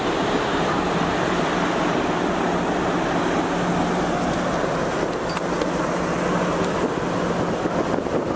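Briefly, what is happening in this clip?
Steady rushing of wind across the microphone on a ferry's open top deck under way, over a steady low hum from the ship.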